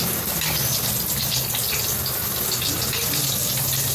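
Tofu deep-frying in a wok of hot oil with a steady sizzle. A few light clicks come from the metal skimmer and spatula touching the wok's wire strainer.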